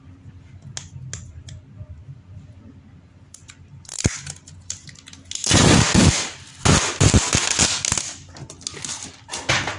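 Clear adhesive tape being peeled off its roll in several loud, noisy pulls, starting about halfway through. A few faint clicks of handling come before it.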